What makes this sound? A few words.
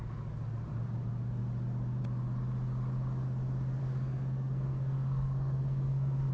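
car engine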